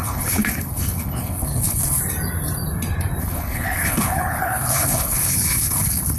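Palmyra palm sprouts clacking against a clay pot as they are packed into it by hand: two sharp knocks, about half a second in and again about four seconds in, over a steady low rumble. A rooster crows faintly in the middle.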